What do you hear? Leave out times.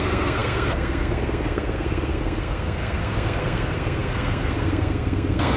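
Engines of heavy armoured military vehicles running as a convoy drives past, a steady low engine hum with road noise. The sound changes abruptly several times.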